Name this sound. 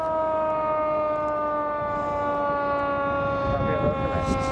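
siren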